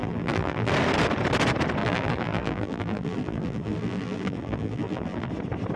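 Passenger train running at speed, heard from an open window or door: the steady rumble of the coaches on the track, mixed with wind buffeting the microphone in gusts, strongest about half a second in.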